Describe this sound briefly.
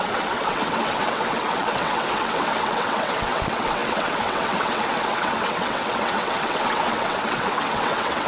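Shallow rocky stream rushing steadily over stones, a constant hiss of flowing water.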